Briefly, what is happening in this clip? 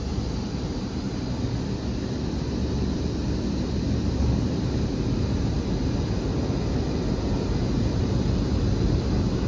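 Steady low rumble of a car driving off, heard from inside the cabin, slowly growing louder.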